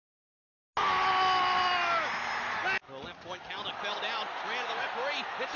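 Arena goal horn sounding loudly over a cheering hockey crowd for about two seconds, celebrating a goal, then cut off abruptly. A voice and crowd noise follow.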